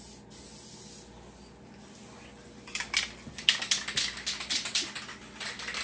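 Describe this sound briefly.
Aerosol rattle can of single-stage paint hissing in short passes with brief breaks between them, as a light coat goes onto a truck fender.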